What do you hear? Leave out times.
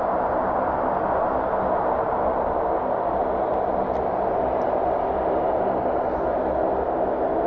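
Lockheed C-130 Hercules turboprop engines running steadily: a constant, unchanging drone with a stack of steady propeller and engine tones.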